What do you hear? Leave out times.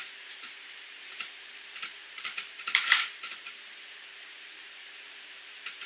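Recorded cat meows played from a speaker hidden in a box.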